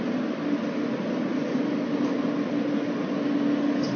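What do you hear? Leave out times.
R160 subway train rolling along elevated track, heard from inside the car: a steady rumble of wheels and running gear with a steady hum.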